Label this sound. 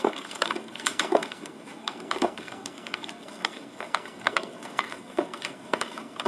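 spoon stirring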